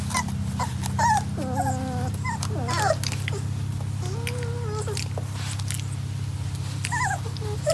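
Four-week-old sheepadoodle puppies whimpering and yipping: a string of short, high, sliding cries, with longer held whines about one and a half and four and a half seconds in, over a steady low hum.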